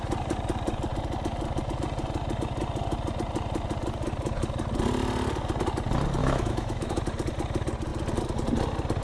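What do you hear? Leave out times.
KTM enduro dirt bike engine running as the bike is ridden along a rocky forest trail, the throttle rising and falling.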